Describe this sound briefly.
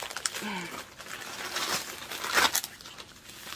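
Package wrapping being opened by hand: irregular crinkling and rustling with some tearing of the wrapping, which is doubled.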